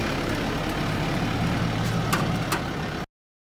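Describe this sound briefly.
Pickup truck engine running steadily as the truck pulls away.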